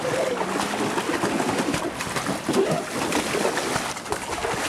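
Water splashing and sloshing as children move and play in a shallow paddling pool, with a few soft low calls in the background.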